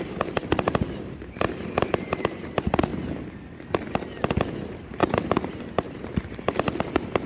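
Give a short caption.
Fireworks going off in a dense, continuous run of crackling bangs, with voices underneath.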